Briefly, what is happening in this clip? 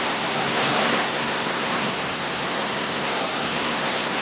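Waterfall: white water pouring over rocks and churning in the pool below, a steady rushing.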